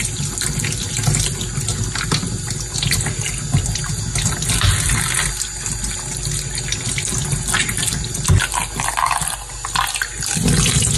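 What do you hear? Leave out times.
Tap water running into a kitchen sink.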